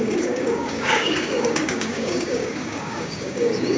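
Domestic pigeons cooing, several low coos overlapping without a break.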